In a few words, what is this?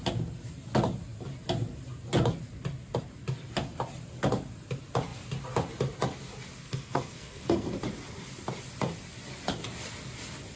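wok ladle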